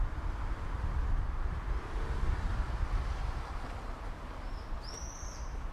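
Tram running along the track: a steady low rumble with rolling noise. Near the end come two short, high arching chirps about a second apart.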